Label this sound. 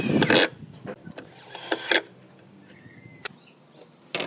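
cordless drill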